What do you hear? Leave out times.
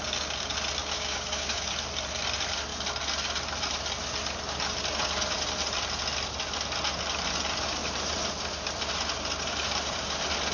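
Conveyor truck's engine running steadily while its belt conveyor carries landscape rock, with a constant rattling rush of rock along the belt.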